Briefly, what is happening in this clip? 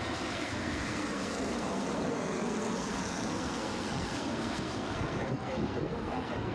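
easyJet Airbus A320-family jet airliner on final approach with gear down, passing low overhead.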